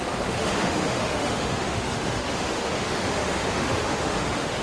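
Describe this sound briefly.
Ocean surf and strong onshore wind.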